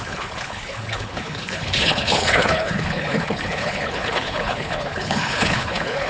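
Wind buffeting the microphone and water rushing along the hull of a small sailboat under way, growing louder about two seconds in as the boat tacks.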